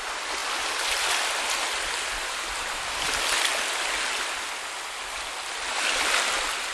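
Sea waves washing onto a beach, swelling and fading three times.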